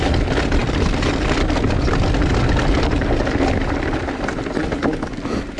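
Mountain bike descending a rough trail: wind rushing on the microphone and tyre noise, with many rattling clicks and knocks from the bike over bumps. The rush eases off in the last couple of seconds.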